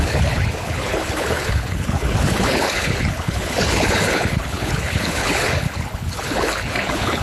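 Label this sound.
waves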